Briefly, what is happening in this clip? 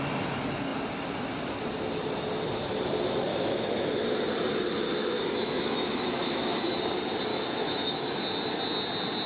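London Northwestern Railway electric multiple unit moving along the platform.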